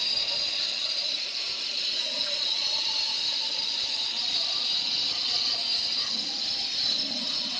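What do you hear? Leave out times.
Handheld electric stone cutter sawing through a granite slab: a steady, high-pitched whine with the hiss of the blade grinding in the stone.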